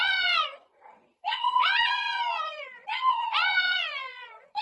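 A pug howling: a string of drawn-out howls, each rising and then falling in pitch, with short breaks between them.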